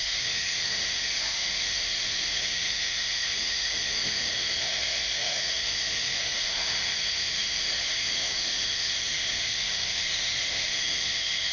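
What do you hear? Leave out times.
Helium hissing steadily from a compressed-gas cylinder through a brass regulator and hose into a latex high-altitude balloon as it fills. The hiss is high-pitched and unbroken.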